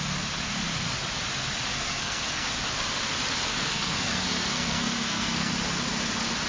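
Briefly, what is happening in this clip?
Water pouring down an artificial rock waterfall and spilling over the rims of stepped fountain pools.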